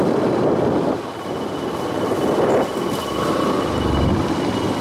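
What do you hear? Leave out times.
A vehicle driving on a rough dirt road, with wind rumbling on the microphone over a low engine note.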